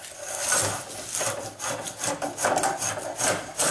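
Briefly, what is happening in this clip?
Spokeshave cutting along a beech table leg in repeated quick strokes, a dry rasping sound of the blade shaving the wood.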